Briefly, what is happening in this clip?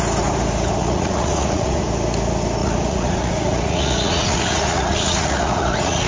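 WLtoys A959 RC buggy with a 2838 brushless motor on a 2S LiPo running at speed, its high motor whine rising and falling as it comes close and goes away several times.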